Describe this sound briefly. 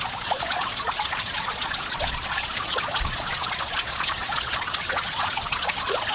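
Small pond fountain spraying fine jets of water that fall back onto the pond surface: a steady splashing trickle.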